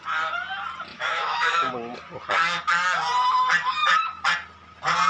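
A run of about five loud, pitched animal calls, each lasting under a second.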